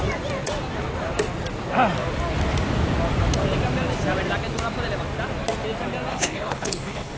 C. Prta del Mar, 2A, 29780 Nerja, Málaga, Espagne - Nerja - Espagne - Jeu de plage - Ambiance
Nerja - Espagne
Jeu de plage - Ambiance
ZOOM H6
Málaga, Andalucía, España, 11 August 2015